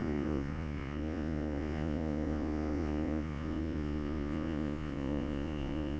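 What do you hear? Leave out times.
Enduro motorcycle engine running under throttle, its revs rising and falling.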